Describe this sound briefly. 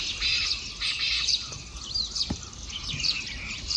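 A faint dawn chorus of small birds, with many quick high chirps and short whistles overlapping throughout.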